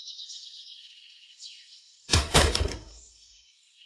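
Birds chirping in quick runs of high notes, then about two seconds in a heavy double thud, two hits a quarter second apart, that rings out for about a second.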